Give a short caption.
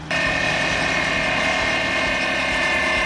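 Excavator-mounted hydraulic vibratory pile hammer running as it drives a pile.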